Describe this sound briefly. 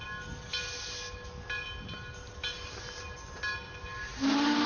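Crossing bell ringing steadily.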